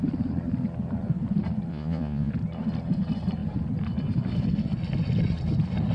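Wind buffeting the camera microphone on the open river, a steady low rumble that rises and falls in gusts.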